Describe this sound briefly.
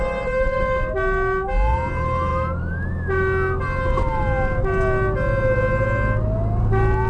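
Fire engine siren wailing.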